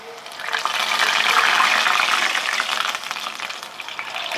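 Jalebi batter sizzling in hot ghee as it is piped into the pan, a dense crackle of frying that swells sharply about a second in and eases off a little near the end.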